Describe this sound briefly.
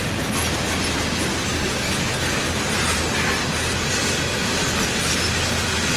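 Freight cars of a mixed freight train rolling past close by: a steady, loud rumble of steel wheels on rail, with the wheels clicking over the rail joints.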